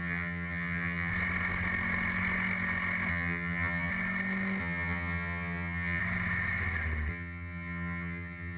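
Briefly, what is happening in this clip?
ATV engine (a SYM Quadlander 300's single-cylinder four-stroke) running under way on a gravel road, its pitch rising and falling again and again with the throttle, over a steady rushing noise.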